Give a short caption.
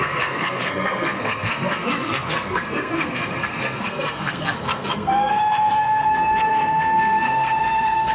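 Model pannier tank steam locomotive running with sound: a rapid, steady chuffing.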